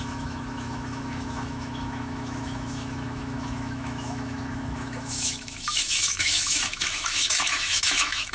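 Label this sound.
dryer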